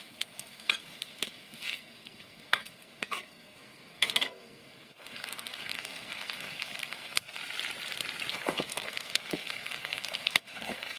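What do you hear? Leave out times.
Pork and vegetables sizzling in a wok over a wood fire while being stir-fried, with a steady frying hiss and a spatula repeatedly scraping and clicking against the pan.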